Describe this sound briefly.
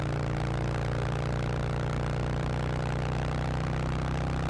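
Harley-Davidson CVO's Twin Cam V-twin engine running at a steady cruising speed, heard from on board.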